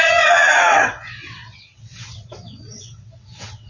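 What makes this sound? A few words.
bird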